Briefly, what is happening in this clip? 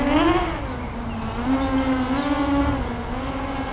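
Morphite 180 micro quadcopter's brushless motors and propellers buzzing, the pitch rising and falling with throttle.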